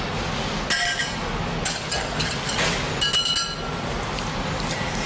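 Kitchenware clinking a few times over steady kitchen background noise, with two clinks about half a second in and about three seconds in that ring briefly like struck glass or metal.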